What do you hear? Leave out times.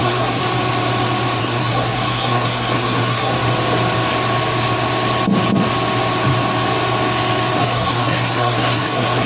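Steady hum of an electric fan motor.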